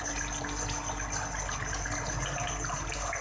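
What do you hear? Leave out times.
Beef karahi simmering in its separated oil in a steel pan, faintly sizzling and bubbling with scattered small crackles.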